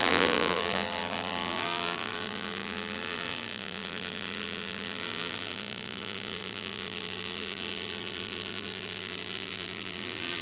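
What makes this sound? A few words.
motorcycle engine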